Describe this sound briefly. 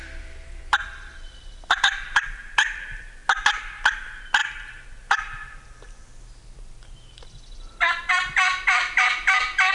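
Turkey calling.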